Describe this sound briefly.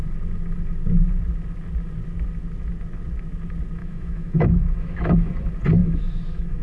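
Low, steady rumble of a car driving slowly on a gravel road, heard from inside the cabin.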